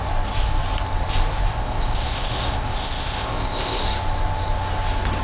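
Tarot cards being slid and brushed across a tabletop by hand: a series of soft rustling strokes, the longest a little after the middle, with a faint low hum underneath.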